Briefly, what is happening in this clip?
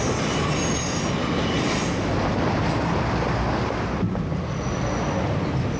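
Steady low rumble of heavy city vehicles.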